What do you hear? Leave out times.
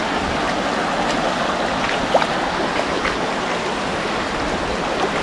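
Shallow, fast-flowing river rushing steadily over a bed of stones and pebbles.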